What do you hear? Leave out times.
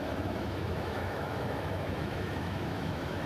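Jet engines of a small rear-engined trijet running at takeoff power as it rolls down the runway and lifts off.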